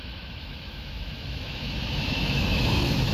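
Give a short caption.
Intermodal freight train passing at speed.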